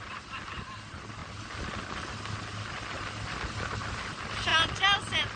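Outboard motor running steadily at speed, a low hum under the rush of water in the boat's wake and wind on the microphone. About four and a half seconds in, a high-pitched voice cries out several times, the loudest sound here.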